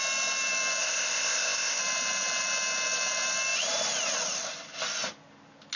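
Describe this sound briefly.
Cordless drill boring a hole through a thin RV wall panel.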